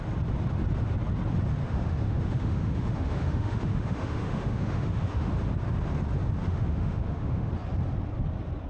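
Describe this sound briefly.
Steady low rumbling road and wind noise from traffic.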